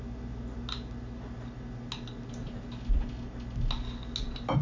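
Metal measuring spoon scraping and clicking against a mustard jar as mustard is scooped out: scattered light clicks and scrapes, the strongest shortly before the end.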